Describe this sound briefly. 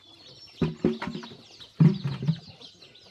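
Farm animals calling.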